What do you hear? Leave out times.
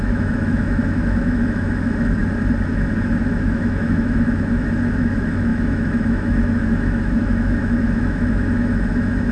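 Cessna 208B Grand Caravan's single turboprop engine and propeller in flight, heard inside the cockpit as a loud, steady drone that does not change.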